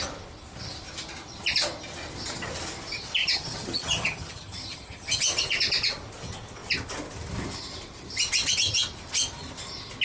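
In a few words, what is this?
bird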